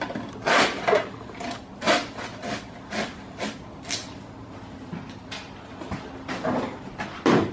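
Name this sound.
saw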